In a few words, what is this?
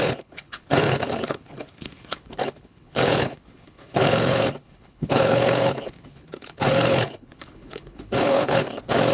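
sewing machine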